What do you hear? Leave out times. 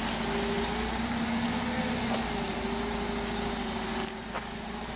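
Forklift engine running steadily, its pitch shifting slightly as the lift is worked.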